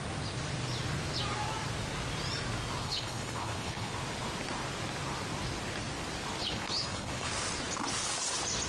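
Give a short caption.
Outdoor ambience of birds chirping over a steady background hiss.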